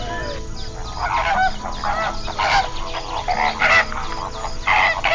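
Waved albatrosses calling: a busy run of short, overlapping calls starting about a second in, with a couple of sharp clacks among them.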